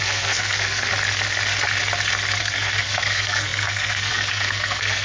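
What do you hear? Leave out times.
Spiced chicken drumsticks frying in hot oil in a wok: a steady sizzle with fine crackling. A steady low hum runs underneath.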